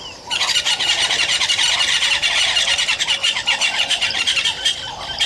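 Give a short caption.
A chorus of several wild birds singing and calling at once: dense chirping, with a descending trill repeated now and then. Beneath it runs a lower call repeated in regular pulses.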